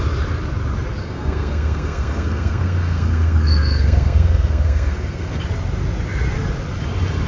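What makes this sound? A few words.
motorbike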